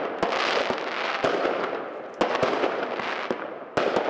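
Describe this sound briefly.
Fireworks and firecrackers going off in a dense, continuous barrage of overlapping bangs.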